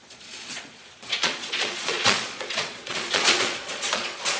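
Wire dog crate rattling and clanking as an excited dog scrambles up inside while the door is unlatched, with short high dog whines mixed in. The rattling starts about a second in and runs as a dense string of clicks and clanks.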